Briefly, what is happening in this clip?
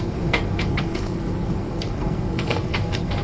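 Scattered light clicks, taps and rustles of a foam takeout clamshell and its packaging being handled, with a steady low hum beneath.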